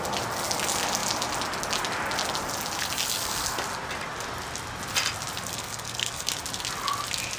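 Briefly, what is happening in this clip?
Water from a brush-head extension pole spraying and splashing onto a vinyl awning, pattering and dripping down, with an uneven crackle of drops.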